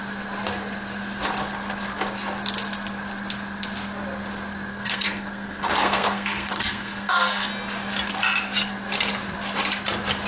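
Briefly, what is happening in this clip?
Metal ladle clinking and scraping in a large metal pot of crab curry, with crab shells knocking against the pot and a steel bowl. Irregular clatters come throughout over a steady low hum.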